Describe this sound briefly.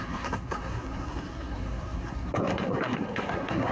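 Skateboard wheels rolling on concrete.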